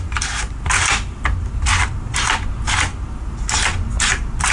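Tiles of a QiYi magnetic 15-puzzle sliding and clicking into place as they are pushed around the frame: a dozen or so light clicks at irregular spacing.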